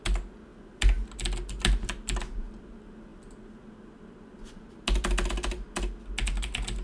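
Typing on a computer keyboard: two quick runs of keystrokes separated by a pause of about two seconds, then a few single key presses near the end.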